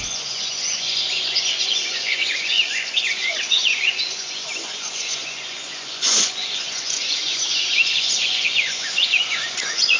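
Small birds chirping and singing continuously, many short calls overlapping. About six seconds in comes one short, sharp burst of noise, louder than the birds.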